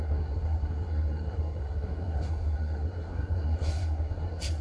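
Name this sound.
hum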